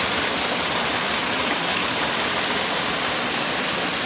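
Mountain spring water pouring from a pipe outlet into a stone pool, with more water running over the pool's low weir: a steady splashing rush.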